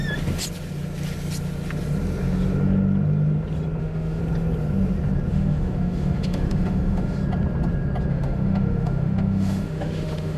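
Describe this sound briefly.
Chevrolet Cavalier driving, heard from inside the cabin: a steady low engine and road drone that shifts in pitch a few times as the car changes speed.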